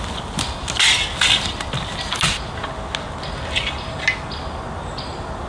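Handling of cut wooden poles: rustles and light knocks as they are gathered and lifted onto a shoulder, with footsteps crunching through dry bracken and twigs. One sharp wooden knock about two seconds in is the loudest sound.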